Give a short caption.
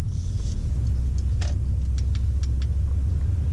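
Steady low rumble of a Mercedes-Benz A200 (W177) hatchback on the move, heard from inside the cabin: road and engine noise, with faint light clicks here and there.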